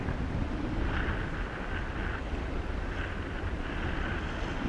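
Wind buffeting the microphone over choppy bay water, which sloshes against the kayak's hull, with waves surging past every second or so.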